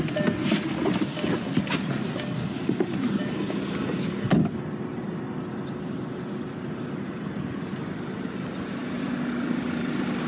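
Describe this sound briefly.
Small clicks and knocks over a steady hum in a car cabin.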